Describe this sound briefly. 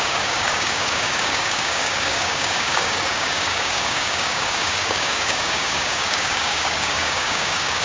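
Steady, even rain falling.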